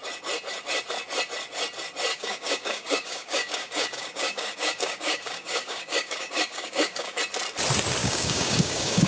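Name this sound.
hand saw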